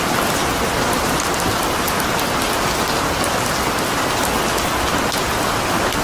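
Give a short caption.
Steady rain falling: a dense, even hiss with scattered sharp drop ticks.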